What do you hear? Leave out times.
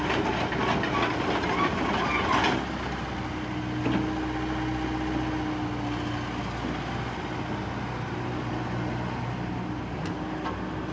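Komatsu PC60-8 hydraulic excavator's 3.2-litre four-cylinder diesel running as the boom, arm and bucket are worked and the upper structure swings.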